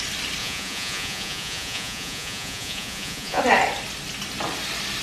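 Raw chicken pieces sizzling steadily in hot olive oil in a frying pan. The sizzle as the meat goes in is the sign that the pan is hot enough.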